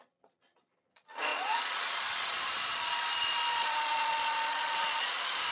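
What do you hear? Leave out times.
Electric power saw cutting plywood in two long passes, its motor tone steady through each cut; after the first it is switched off and winds down with a falling pitch.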